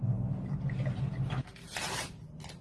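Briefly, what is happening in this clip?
Stainless-steel wire whisk stirring a milk mixture in a pot.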